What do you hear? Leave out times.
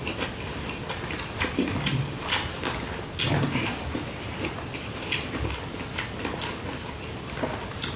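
Close chewing and lip-smacking of a person eating rice by hand. Fingers squish and scrape rice against a banana leaf, giving irregular short clicks and smacks.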